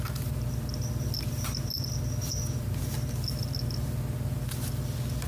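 A kitten scrabbling in a woven seagrass basket: scattered light clicks, scratches and rustles from its claws and body on the weave, over a steady low hum. A faint, thin, high ringing comes and goes in the middle.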